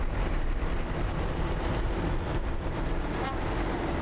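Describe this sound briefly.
Diesel farm tractors, a John Deere, a Valtra and Massey Fergusons, driving slowly past one after another, their engines running steadily at close range.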